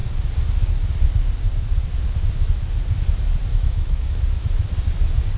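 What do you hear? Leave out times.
Bosch Logixx WFT2800 washer dryer in its main wash, drum tumbling a wet duvet cover with a low, quiet rumble.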